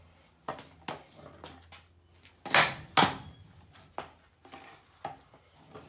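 Aluminium stunt scooter clattering on concrete during a whip trick: sharp metal knocks of the deck and wheels hitting the ground, loudest in two knocks close together about two and a half seconds in, with lighter knocks around them.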